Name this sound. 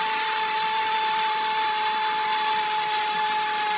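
commentator shout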